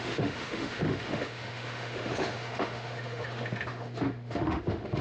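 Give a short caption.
Metal clattering and rattling with splashing water at a kitchen sink whose drain is plugged with grease, over a steady low hum.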